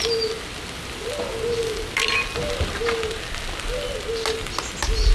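A pigeon cooing in repeated low phrases, with a higher bird chirping briefly at the start. A few sharp taps cut through, eggs being cracked on the rim of a bowl, the loudest a little after halfway.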